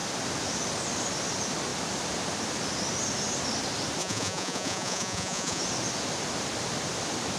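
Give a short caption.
Steady rush of a rocky mountain stream running over rocks.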